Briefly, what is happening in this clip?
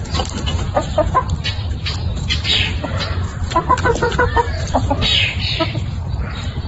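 Chickens clucking: half a dozen drawn-out calls spread through, with short clicks in between.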